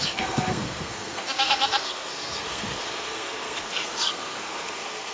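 Goats bleating: a short call at the start, then a louder bleat with a quick waver about one and a half seconds in.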